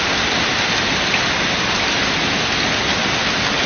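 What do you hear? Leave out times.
Steady rain falling, an even hiss of many drops.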